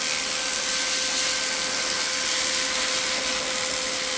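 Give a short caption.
Electric dog grooming clippers running with a steady hum as they shave through a matted coat.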